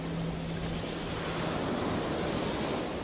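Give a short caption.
Ocean surf washing in.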